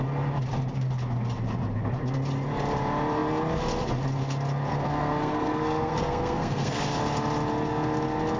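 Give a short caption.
Rally car engine heard from inside the cockpit under hard acceleration, its pitch repeatedly rising through each gear and dropping back at the shifts.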